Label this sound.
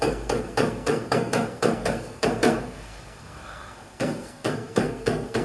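marker pen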